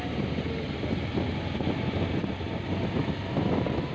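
Motorcycle running at road speed, heard from the rider's seat, with heavy wind buffeting the microphone in a steady low rumble.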